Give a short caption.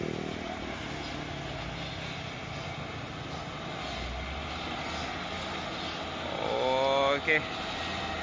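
Diesel engine of a loaded Mitsubishi Fuso 220 PS truck running steadily as it drives slowly toward the camera, with motorcycles passing in the background.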